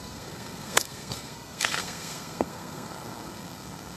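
Golf chip shot with a 58-degree lob wedge: one sharp click of the clubface striking the ball about a second in, then a fainter brushing sound, over steady outdoor background noise.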